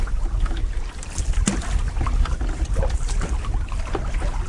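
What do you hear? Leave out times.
Wind rumbling on the microphone over water slapping and splashing around a canoe hull as it is paddled into a headwind.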